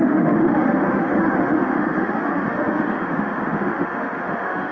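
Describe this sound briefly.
Two McDonnell Douglas CF-18 Hornets' General Electric F404 turbofans running at taxi power.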